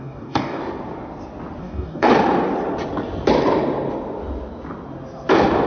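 Tennis ball being struck by rackets and bouncing on the court during a rally: four sharp pops spaced one to two seconds apart, each trailing off in the echo of a large indoor tennis hall.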